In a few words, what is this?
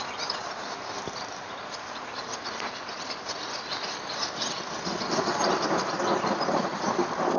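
outdoor ambience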